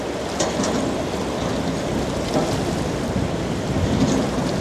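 A container ship's wake wave breaking and rushing along a muddy riverbank: a steady surf-like wash with a low rumble and a few brief splashes.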